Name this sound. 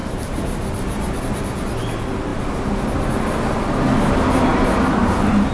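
pencil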